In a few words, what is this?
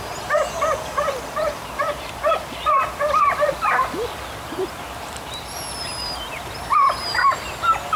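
dog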